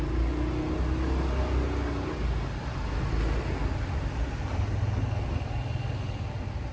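Cars and a motorbike driving across a railway level crossing, with engines running and a low rumble throughout.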